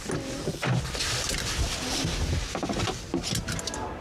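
Irregular clicks and knocks with some rustling from a person moving about inside a parked car. The sharpest clicks come in a cluster in the second half.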